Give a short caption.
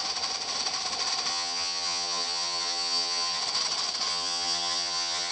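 Live-steam garden-scale locomotive running on its track, giving a steady hiss of steam with no distinct chuff.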